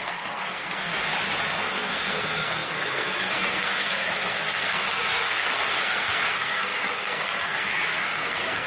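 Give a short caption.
OO gauge model train running along the track.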